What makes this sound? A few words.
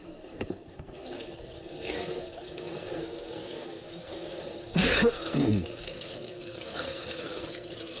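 live well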